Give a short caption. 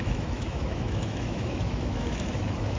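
Wind rumbling on the microphone of a moving bicycle.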